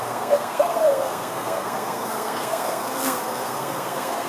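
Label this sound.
honeybee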